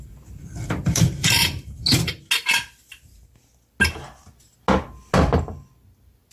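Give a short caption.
Stainless steel pressure cooker lid being unlocked and twisted off, with scraping and a series of metal clanks and knocks as it is handled and set down.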